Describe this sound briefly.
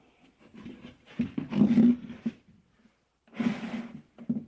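Handling noise from stitching a rawhide banjo head onto a gourd: irregular rubbing, scraping and pulling of the hide, floss and gourd against a wooden workbench, with a few short knocks.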